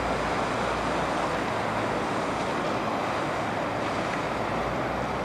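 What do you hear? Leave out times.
Steady rush and wash of river water, with a low boat-engine hum underneath.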